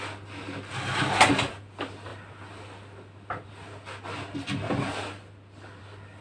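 Knocks and scrapes from handling the metal firebox door and kindling wood of a wood-fired sauna stove. The loudest is a scraping clatter about a second in; after it come a few single clicks and a second, shorter spell of scraping.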